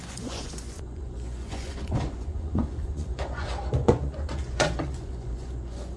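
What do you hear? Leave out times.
Kitchen cupboard doors and items being handled.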